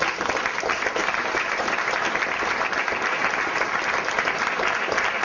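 Audience applauding: many hands clapping, steady in level.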